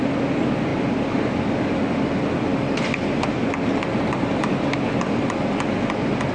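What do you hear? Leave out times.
Steady machinery hum in a large locomotive shed with crowd chatter underneath.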